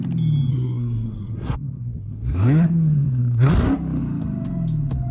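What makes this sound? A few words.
car exhaust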